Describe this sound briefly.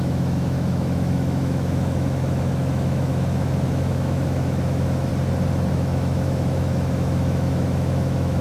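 Small private plane's engine and propeller heard inside the cabin in flight: a loud, steady drone with a strong low hum that does not change.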